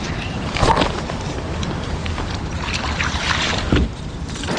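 Low steady rumble of wind buffeting the microphone, broken by two sharp knocks, one about a second in and one near four seconds in.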